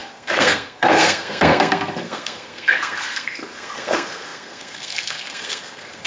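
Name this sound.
mud pan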